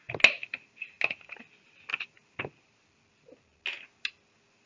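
A scattered run of about a dozen short clicks and light knocks: small plastic items such as makeup tools and a water bottle being handled and set down.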